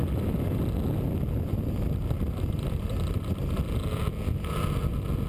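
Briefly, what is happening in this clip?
Sport motorcycle's engine at track speed, heard from a camera behind the windscreen under heavy wind rumble.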